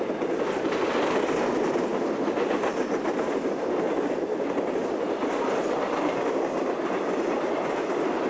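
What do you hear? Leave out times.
Conrail freight train's multi-chime air horn sounds three blasts as it approaches a grade crossing.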